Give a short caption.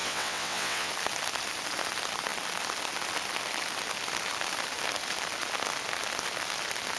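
Steady rain falling on wet street pavement and puddles, a dense, even hiss of countless drop impacts with no letup.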